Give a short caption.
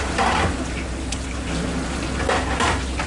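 Water running steadily from a tap onto a plastic cutting board and a fish being cleaned under it, with about six sharp knife knocks against the board and bone as the spotted sea bass is cut.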